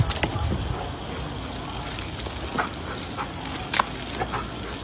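Steady gushing and splashing of a water jet spraying up from a plastic paddling pool, with a few sharp clicks, the loudest about four seconds in.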